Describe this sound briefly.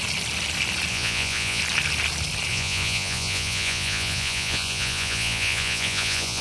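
Water running steadily out of the open end of a garden hose, splashing onto the grass and soil.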